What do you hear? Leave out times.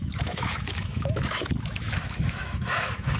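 Steady rush of wind on the microphone and choppy water slapping against a small wooden outrigger fishing boat at sea.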